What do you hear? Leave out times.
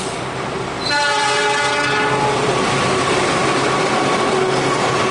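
Argo Wilis express train passing through the station at speed.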